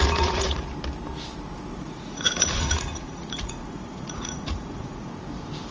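Chopped walnuts sliding out of a small glass bowl into a glass mixing bowl of soft dough, then chopped chocolate tipped in, with glass clinking and ringing about two and a half seconds in and a few lighter ticks after.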